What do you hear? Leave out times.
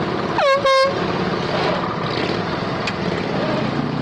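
Modified ride-on lawn tractor's engine running as it drives, its pitch wandering.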